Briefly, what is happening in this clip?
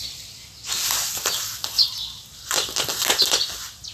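Cats playing on a folded cloth floor mat: their claws scratching and scrabbling at the fabric in quick, irregular rustles and scrapes, with short pauses between flurries.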